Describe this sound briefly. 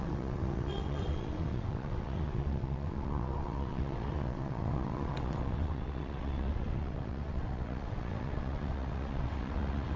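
Busy city street traffic: cars and buses running past with a steady low rumble.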